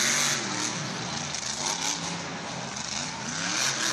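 Monster truck's supercharged V8 revving hard, loud, its pitch rising and falling again and again as the driver works the throttle while the truck throws itself up onto two wheels.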